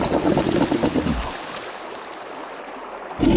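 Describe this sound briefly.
Pigeons cooing.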